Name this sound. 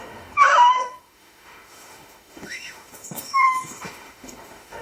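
dog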